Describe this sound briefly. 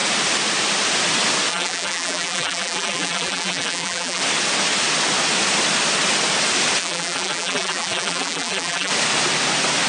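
A heavy hailstorm: dense hail pelting pavement and parked cars in a steady, loud hiss.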